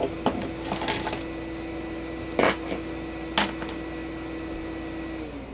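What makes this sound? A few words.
heat gun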